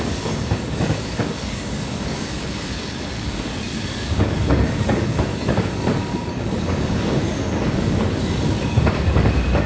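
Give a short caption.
CSX freight train cars rolling slowly past, steel wheels knocking unevenly over the rail joints, with a thin high-pitched wheel squeal.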